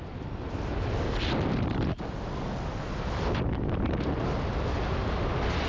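Wind buffeting a helmet camera's microphone during descent under an open parachute canopy: a steady low rushing that swells about one and a half seconds in and again near the end, with a momentary break about two seconds in.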